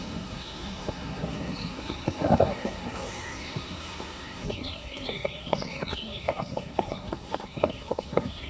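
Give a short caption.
Woodland birds chirping and singing.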